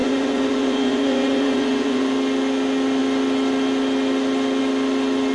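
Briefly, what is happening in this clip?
Homemade CNC router running a cutting program: the router spindle motor gives a steady high-pitched whine with many overtones that holds even throughout.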